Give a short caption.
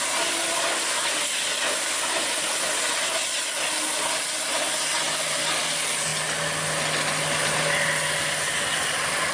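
McHale round baler-wrapper working behind a New Holland tractor: a loud, steady hissing machine noise that runs on without a break.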